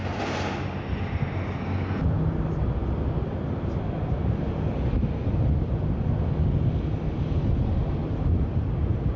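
Boeing 737 Classic's CFM56 jet engines running loud, a steady rush of noise. A thin high whine cuts off about one and a half seconds in, leaving a deeper rumble.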